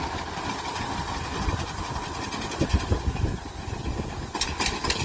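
Eicher 241 tractor's diesel engine running steadily as it drives a front-mounted reaper through standing wheat, with a few sharp clicks near the end.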